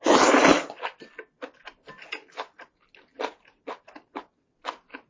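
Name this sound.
eating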